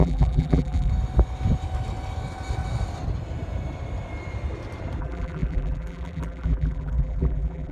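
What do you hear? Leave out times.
Wind buffeting the microphone and road rumble while riding an electric bike along a city street, with uneven low thumps.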